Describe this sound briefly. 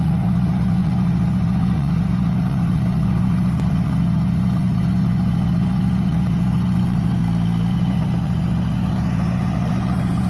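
Massey Ferguson 185 tractor's four-cylinder diesel engine running steadily.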